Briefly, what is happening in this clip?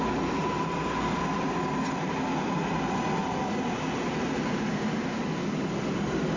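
MARTA rapid-transit train pulling into an underground station and slowing to a stop: a steady loud rumble of wheels on rail, with thin whining tones that slowly fall in pitch as it slows.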